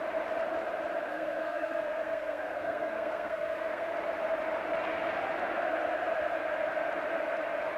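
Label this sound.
crowd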